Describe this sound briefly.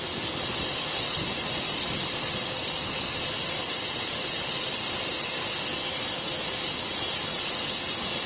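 Helicopter engine running steadily on the ground: an even, hissing whine that does not change.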